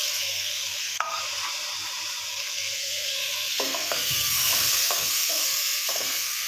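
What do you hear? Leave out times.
Chopped tomatoes sizzling steadily in hot oil in a pot of fried bitter gourd and onions.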